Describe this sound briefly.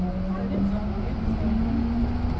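Rubber-tyred Siemens Cityval metro train heard from inside the car as it pulls away and accelerates.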